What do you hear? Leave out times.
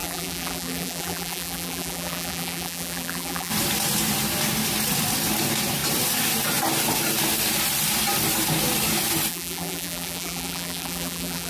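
Potato bhujiya sizzling as it fries in a steel wok, stirred with a metal spoon that scrapes and knocks on the pan now and then.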